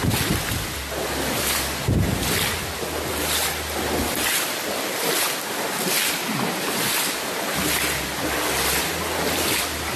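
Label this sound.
footsteps in water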